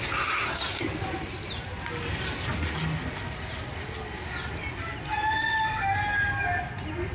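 Rustling as a nylon net bag is handled near the start, then a rooster crowing once about five and a half seconds in, a drawn-out call a little over a second long.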